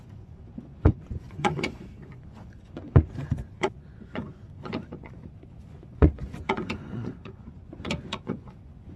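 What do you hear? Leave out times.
Irregular metallic clicks and clanks of hand tools, a pipe wrench clamped on the bolt, working a seized lower control arm bolt loose.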